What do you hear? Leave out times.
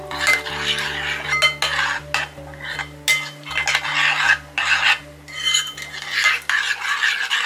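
Metal fork stirring and scraping a thick mayonnaise sauce in a ceramic bowl, with frequent clinks of the fork against the bowl.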